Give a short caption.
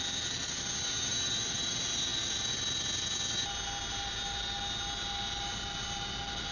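CH-47F Chinook tandem-rotor helicopter in flight, heard from inside the cabin: a loud, steady rotor beat and the running of its twin turboshaft engines, with high, steady whining tones from the drive system.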